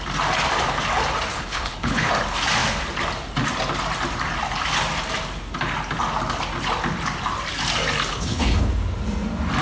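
Hands swishing and splashing in a plastic basin of water while washing leafy greens, in irregular strokes, with a dull knock near the end.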